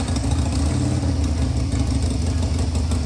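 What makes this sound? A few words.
motorcycle exhaust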